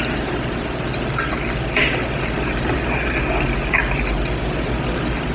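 Person chewing hot chicken wings, with wet mouth smacks and a few soft clicks, the sharpest about one and a half seconds in, over a faint steady low hum.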